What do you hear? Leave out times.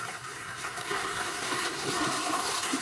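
Toilet flushing.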